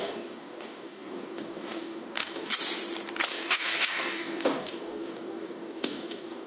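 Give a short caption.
Plastic film bag crinkling and rustling as X-ray film sheets are unpacked by hand in a printer's film drawer, with cardboard box handling, knocks and clicks. A steady low hum runs underneath.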